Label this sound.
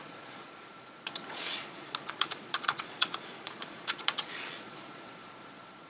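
computer keyboard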